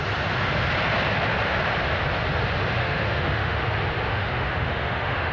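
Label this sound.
jet engine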